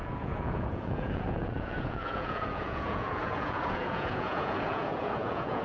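Kawasaki T-4 jet trainers flying in formation, with a steady, loud jet engine noise. A whine within it falls in pitch through the middle as the jets pass.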